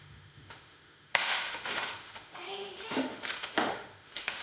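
Knife slitting open the plastic film over a plastic food tray: a sharp click about a second in, then the plastic rustling and crinkling as it is cut and pulled open.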